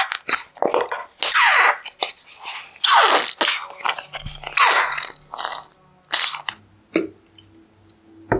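A plastic squeeze tube of peel-off face-mask gel squelching and sputtering as it is squeezed into a bowl, with air and gel spurting from the nozzle in a series of short wet bursts that thin out over time. A short click comes near the end.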